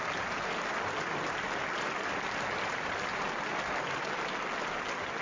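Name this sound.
applause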